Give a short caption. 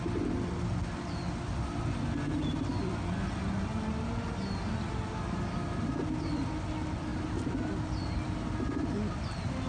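Feral rock pigeons cooing, low warbling coos repeated over and over by several birds.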